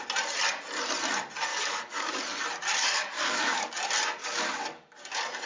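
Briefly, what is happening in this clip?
Homemade steel fuller scraper pushed in quick repeated strokes along a steel sword blade, scraping metal out of the fuller groove.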